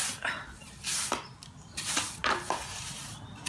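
Stiff hand brush sweeping dust and grit off concrete block surfaces in short scratchy strokes, with a few sharp knocks around the middle.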